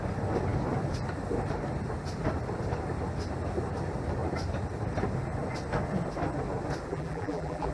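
GWR King class four-cylinder 4-6-0 steam locomotive 6023 'King Edward II' running along the line, heard from beside the cab: a steady loud rumble with a sharp click about once a second.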